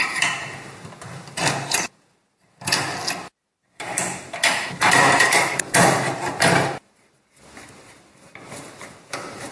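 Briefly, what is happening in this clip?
Irregular clicks, taps and metal scrapes of a screwdriver working on an old fan heater's wiring: spade connectors being pried off their terminals and a screw worked in a ceramic terminal block. The sounds come in short clusters with brief silences between them.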